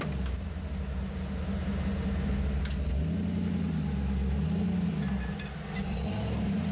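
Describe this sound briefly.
Jeep Wrangler YJ rock crawler's engine revving up and down repeatedly under load while climbing over rocks.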